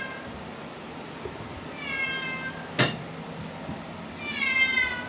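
A domestic cat meowing loudly three times, the third call the longest: the calling of a lonely cat looking for its owners. A single sharp knock just after the second meow is the loudest sound.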